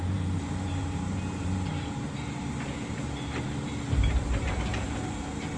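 Heavy excavator diesel engine running steadily with a low hum, light clicks and cracks here and there, and a deeper rumble swelling up about four seconds in.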